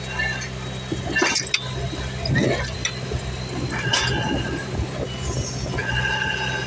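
Mini well-drilling rig's machinery running with a steady low hum. Intermittent metallic clinks and knocks come through it, and a pitched squeal sets in near the end.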